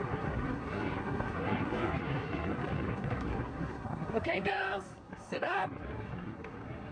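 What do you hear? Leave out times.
A loud, steady rush of wind buffeting the microphone.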